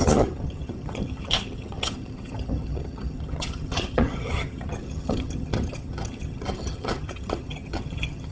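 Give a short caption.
Close-miked eating sounds of a man chewing chicken masala curry and naan: irregular wet chewing with short, sharp mouth clicks and smacks.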